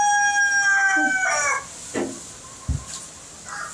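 A rooster crowing, its long drawn-out final note held steady and fading out about two seconds in. A couple of faint knocks follow.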